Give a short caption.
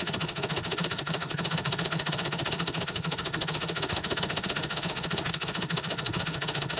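Antique treadle sewing machine stitching embroidery: a fast, even run of needle strokes through fabric in a hoop.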